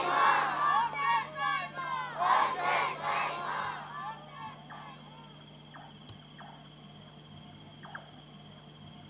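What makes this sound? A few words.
crowd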